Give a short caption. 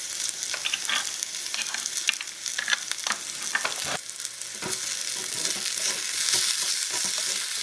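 Diced squash frying in a miniature aluminium wok.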